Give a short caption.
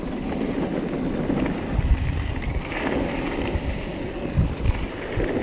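Mountain bike running fast downhill on a loose gravel trail: a continuous rush of tyre noise on gravel and wind over the microphone.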